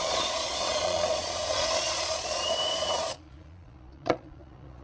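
Cordless drill with a large bit boring through a wooden board to enlarge a hole. It runs for about three seconds and cuts off suddenly. About a second later there is a single sharp knock.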